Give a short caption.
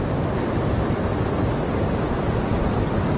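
Rocky mountain stream rushing steadily, an even, unbroken noise of running water.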